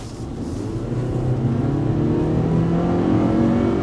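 Geely Monjaro's turbocharged petrol engine under full-throttle acceleration in Sport mode, heard from inside the cabin. The engine note rises steadily in pitch and grows louder as the SUV pulls hard from near standstill.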